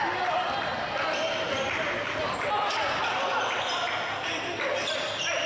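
A basketball dribbled on a hardwood gym floor, under the voices of players and spectators echoing in the gym.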